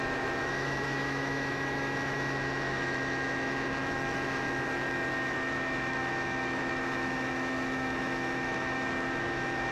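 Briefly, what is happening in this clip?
RC model Cessna 337's motors and propellers heard from the plane's onboard camera.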